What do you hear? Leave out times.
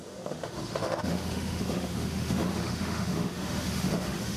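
Lancia Delta Integrale's turbocharged four-cylinder engine running at idle and being revved several times, its pitch rising and falling with each blip.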